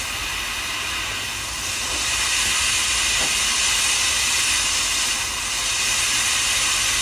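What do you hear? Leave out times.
Prof angled-neck butane jet lighter burning on high against an aluminium can, its jet flame hissing steadily and swelling a little at times.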